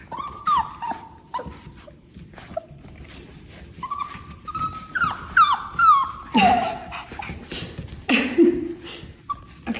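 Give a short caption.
Young teddy bear puppies whining and yipping as they play, in short high cries that slide down in pitch, scattered throughout.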